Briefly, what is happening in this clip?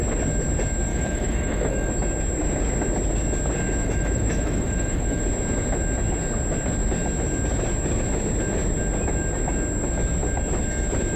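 Freight train cars (covered hoppers, tank cars and an autorack) rolling past close by: a steady noise of steel wheels on the rails, with many small clicks from the wheels over the track.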